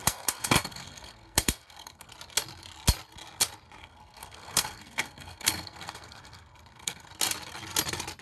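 Two Beyblade Burst spinning tops whirring around a plastic stadium and clashing, with sharp plastic-and-metal clacks at irregular intervals as they collide and hit the stadium wall.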